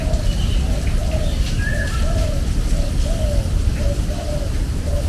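A bird repeats a short, low, arched hooting note about twice a second, with a few higher whistled notes from other birds, over a steady low rumble.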